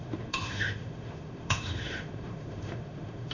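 Metal spoon stirring and tossing a dressed cucumber salad in a ceramic bowl, clinking against the bowl's side a few times about a second apart between soft scraping.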